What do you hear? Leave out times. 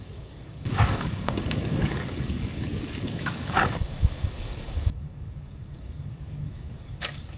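Dry brush and branches crackling and snapping as a brush fire burns down.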